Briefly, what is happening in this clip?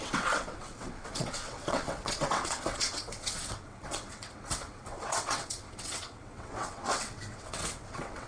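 Plastic shrink wrap torn off a sealed trading-card box and foil-wrapped card packs crinkling as they are lifted out and handled.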